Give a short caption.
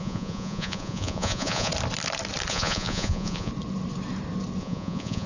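Fresh kalguksu noodles dropped by hand into simmering shabu-shabu broth in an electric hot pot and stirred with wooden chopsticks.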